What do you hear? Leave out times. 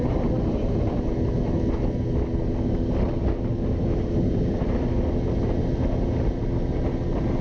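Two-stroke scooter engine running steadily at cruising speed, with wind buffeting the microphone.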